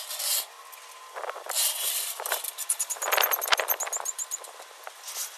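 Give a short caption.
A floor jack being pumped and lowered under a car chassis.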